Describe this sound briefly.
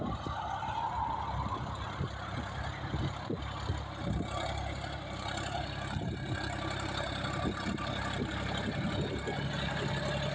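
John Deere 5050 D tractor's diesel engine running steadily under load while pulling a two-mouldboard plough, heard close up from the driver's seat.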